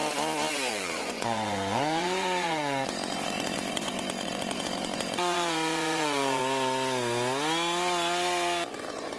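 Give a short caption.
Husqvarna 445 two-stroke chainsaw with a 16-inch bar cutting into the butt of a 24-inch eastern white pine to fell it. The engine revs up and down in stretches, and for long spells runs at a steadier, lower note with the chain in the wood.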